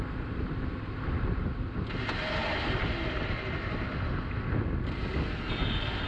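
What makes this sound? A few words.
winch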